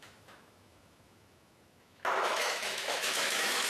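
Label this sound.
plastic bag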